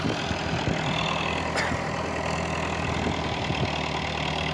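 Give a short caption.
Old IFRON front-end loader's diesel engine running steadily while it works.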